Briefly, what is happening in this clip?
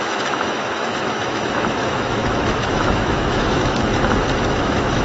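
Steady rain and wet-road noise inside a 1998 Toyota 4Runner driving in the rain: an even hiss of tyres on wet pavement and rain on the vehicle.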